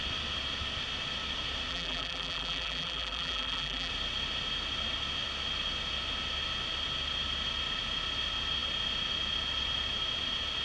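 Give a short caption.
Cabin noise of an Airbus AS350 (H125) single-engine turbine helicopter in cruise: a steady low rotor rumble with a steady high whine.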